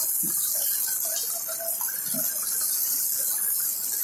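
Steady hiss of heavy rain and running floodwater.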